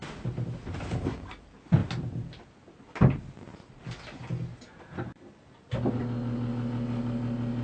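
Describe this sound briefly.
Clicks and knocks of plastic tubing being handled.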